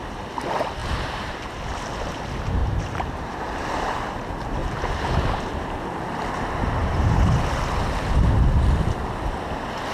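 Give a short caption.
Ocean surf washing in and ebbing in repeated swells.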